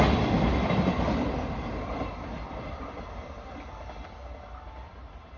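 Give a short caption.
EF510 electric locomotive hauling a single container flatcar passing through without stopping.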